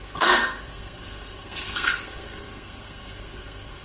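An upturned drinking glass set down into a glass bowl of water: one sharp glass-on-glass clink shortly after the start, then quiet with a faint rustle about two seconds in.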